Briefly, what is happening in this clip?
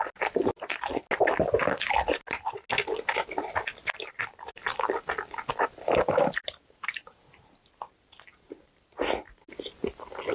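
A person chewing a soft sausage-filled bread roll, with moist mouth sounds and small clicks in bouts.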